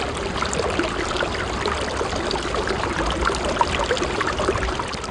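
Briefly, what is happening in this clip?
Small river with a fast stream, water rushing and splashing in a steady, continuous stream.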